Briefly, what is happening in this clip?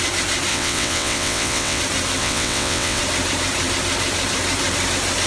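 Shelled corn pouring steadily from an auger spout into an empty metal grain trailer, a continuous loud hiss of kernels striking the trailer's floor and walls. An engine runs steadily underneath, driving the loading.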